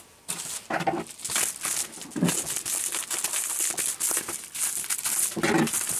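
Plastic packaging crinkling and rustling in irregular bursts as a white plastic mailer bag is handled and opened, with a louder knock about five and a half seconds in.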